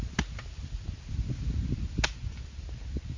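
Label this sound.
chopping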